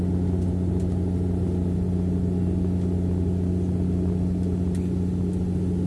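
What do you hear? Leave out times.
Cabin drone of a high-wing turboprop airliner climbing after take-off: a loud, steady engine and propeller hum with a strong low tone.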